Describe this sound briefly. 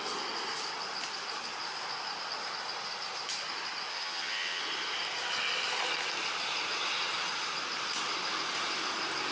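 Outdoor ambience: a steady high insect drone, crickets or cicadas, over a constant rushing background noise.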